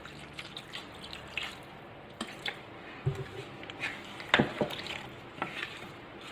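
White vinegar poured from a plastic bottle into a glass bowl of mango pickle. A wooden spoon then stirs the wet pickle, with scattered light knocks against the glass.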